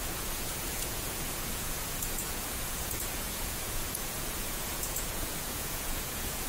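A few faint computer mouse clicks, some in quick pairs, over a quiet background hiss.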